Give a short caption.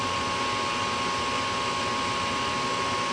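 Gas furnace draft inducer motor running steadily, a constant hum with a high whine in it. It runs on while the pressure switch fails to close, the fault that the control board flags with three blinks.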